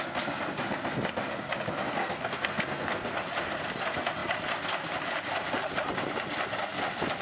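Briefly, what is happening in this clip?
Front-loading washing machine spinning with a stone loose in the drum: a loud, continuous rattling clatter of the stone hammering about inside while the unbalanced machine shakes and jumps on the ground.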